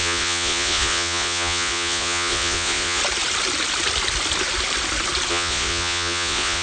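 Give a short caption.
Steady hiss of water trickling and pouring off sandstone rock ledges.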